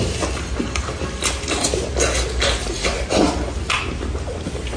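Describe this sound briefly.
Close-miked ASMR eating of braised pork knuckle: chewing and wet mouth sounds, with gloved hands pulling the skin and meat apart, in irregular clusters of clicks.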